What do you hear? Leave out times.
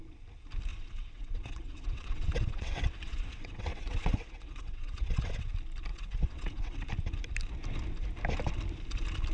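Mountain bike descending a rocky trail: tyres crunching over loose stones, with frequent sharp knocks and rattles from the chain and frame over the bumps, under a heavy rumble of wind and rough riding on the camera microphone.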